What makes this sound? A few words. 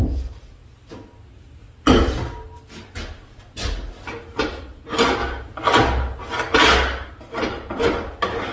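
paint scraper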